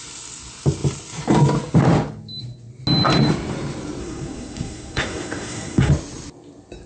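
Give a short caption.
Kitchen knocks and clatter.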